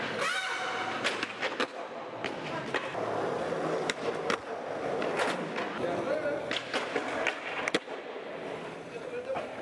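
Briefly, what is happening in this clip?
Skateboard wheels rolling on concrete, broken by repeated sharp clacks of tails popping and boards slapping down as skaters attempt tricks.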